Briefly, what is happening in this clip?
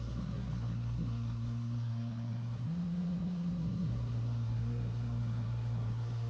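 Suzuki GSX-S1000GT+ inline-four engine idling steadily.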